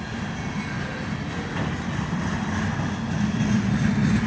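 Freight train of container flatcars rolling past: a steady rumble of steel wheels on the rails, growing louder near the end.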